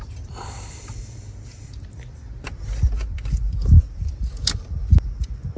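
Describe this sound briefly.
Rustling and light clicks of rubber hoses and wiring being pushed aside by hand in an engine bay, with a few dull thumps.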